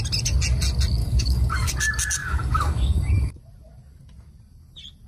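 Budgerigars chirping and chattering in quick, high calls over a low rumble. A little past halfway the sound drops suddenly to faint, with a single soft chirp after.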